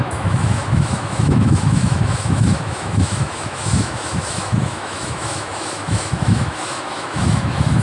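Chalkboard duster rubbing over a chalkboard in quick repeated strokes, wiping off chalk writing; the strokes ease off for a couple of seconds past the middle, then pick up again.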